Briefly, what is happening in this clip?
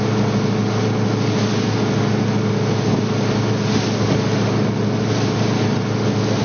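A motorboat under way at steady speed: its engine runs with an even low hum under the constant rush of its wake and wind on the microphone.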